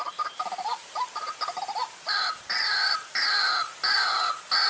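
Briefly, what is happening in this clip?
White-breasted waterhen (ruak-ruak) lure call recording: a fast run of short rising calls.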